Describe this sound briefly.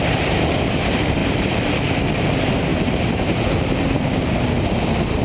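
Suzuki GSX-R inline-four sportbike at track speed, its engine heard under a heavy, steady rush of wind and road noise. The engine pitch rises and falls with throttle and gears.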